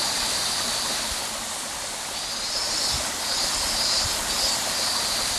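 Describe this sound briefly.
Small mountain stream flowing over rocks, a steady rush of water, with a high pulsing buzz running through it.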